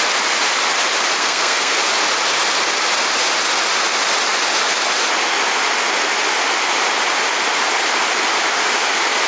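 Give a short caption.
Steady, even rushing noise of water with no distinct drops or splashes.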